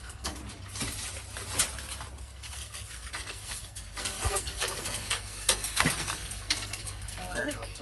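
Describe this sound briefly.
Frozen food packages being handled and set down on a table, with plastic bags crinkling and a few sharp knocks, over a steady low hum. A few short low coos come through.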